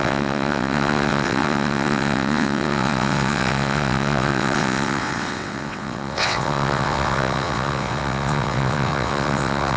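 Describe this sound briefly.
Road traffic from a busy street: the running engines of passing vehicles.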